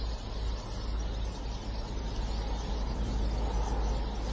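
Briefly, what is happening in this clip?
Water spraying from a leak in a black hose into a shallow puddle: a steady hiss over a low rumble.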